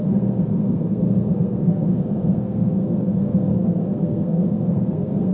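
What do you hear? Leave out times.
Airliner cabin noise in cruise flight: a steady deep drone of jet engines and airflow over the fuselage, with a thin steady hum running through it.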